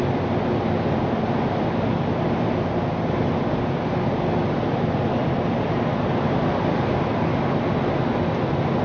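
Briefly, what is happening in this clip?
Scania P410 truck driving at a steady speed, heard from inside the cab: an even engine drone with tyre and road noise that stays level throughout.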